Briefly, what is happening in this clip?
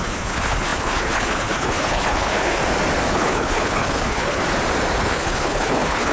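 Ocean surf breaking and washing up the sand, a continuous rushing noise, with wind buffeting the microphone as a low rumble.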